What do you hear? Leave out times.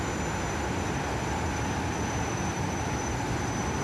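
A large waterfall's falling water, a steady, unbroken rush of noise.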